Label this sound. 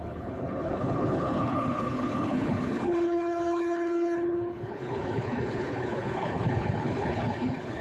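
train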